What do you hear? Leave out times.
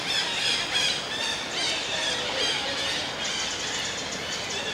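A steady chorus of many short, high-pitched squeals and chirps from animals, overlapping one another.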